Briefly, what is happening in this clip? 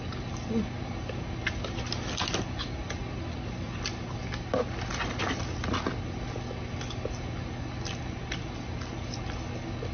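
Close-up eating: chewing French fries and biting into broasted fried chicken, with scattered small crunches and clicks.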